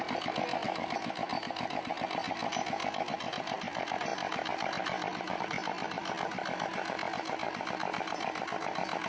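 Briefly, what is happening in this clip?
Freshly overhauled single-cylinder Dongfeng diesel engine running steadily at a fast, even chatter.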